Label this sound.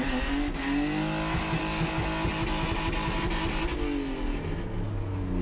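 car engine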